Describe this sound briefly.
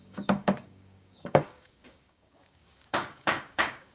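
Hammer striking a wood chisel that chops a notch into the corner of a mitred wooden frame.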